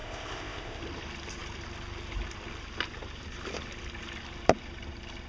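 Steady rumble and rush of a motorboat under way, with a few small knocks and one sharp click about four and a half seconds in.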